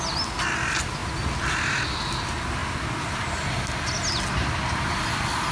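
A crow cawing twice, two short harsh calls about a second apart near the start, with a couple of faint high bird chirps over a low outdoor background.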